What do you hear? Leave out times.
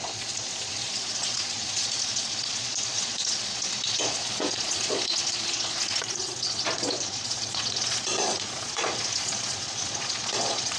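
Spiced, besan-coated peas sizzling as they deep-fry in hot oil in a kadai, with a perforated spatula scraping and knocking against the pan as they are stirred.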